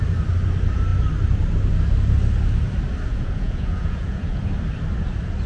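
A cat purring while being stroked: a steady low rumble.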